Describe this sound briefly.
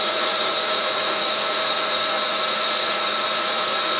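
Hydraulic winch test stand running: a steady mechanical whine from the hydraulic pump and winch motor, with a high-pitched tone that holds level and does not change.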